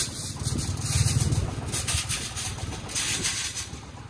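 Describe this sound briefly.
Single-cylinder diesel engines of three-wheeled công nông farm trucks chugging along while hauling building materials, heard from a motorbike riding close behind and alongside.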